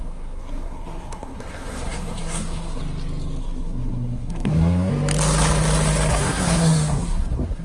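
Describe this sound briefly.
A car engine running low as the car creeps forward and its tyre crushes food on asphalt: scattered crackles early on.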